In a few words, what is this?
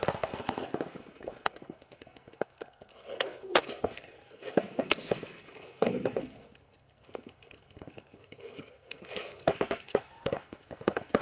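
paintball marker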